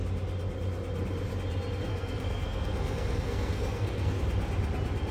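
A steady, loud low mechanical hum from a running machine, even throughout with no breaks.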